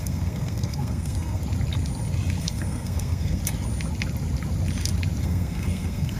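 A steady low rumble throughout, with light, scattered clicks and taps of a knife working food in a coconut-shell bowl.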